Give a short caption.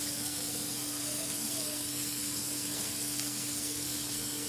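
Prawns frying in oil in a flat nonstick pan: a steady sizzling hiss, with a steady low hum underneath.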